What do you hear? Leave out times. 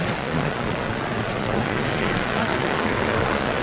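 Busy city street: steady traffic noise from the road alongside.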